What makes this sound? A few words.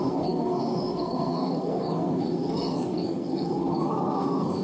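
insect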